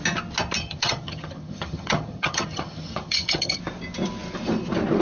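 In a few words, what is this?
brake adjuster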